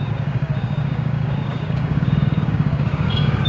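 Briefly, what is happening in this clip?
Traffic on a busy city road: car, bus and scooter engines and tyres passing in a steady rumble, growing slightly louder.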